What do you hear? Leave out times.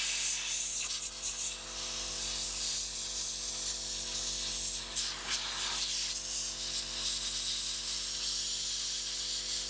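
Compressed air hissing out of an air blow gun as it blasts dirt off a lawnmower engine, almost without pause apart from a few brief dips.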